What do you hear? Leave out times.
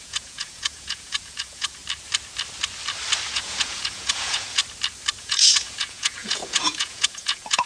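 Bedside wind-up alarm clock ticking with quick, even ticks.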